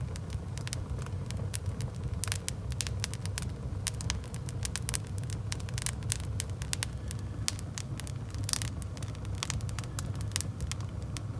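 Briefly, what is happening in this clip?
Wood fire with sneakers burning on the logs, crackling.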